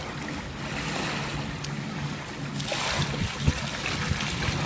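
Wind on the microphone with a steady low hum. About three seconds in comes a short rush, then a single knock, as sand is tipped out of a plastic bucket.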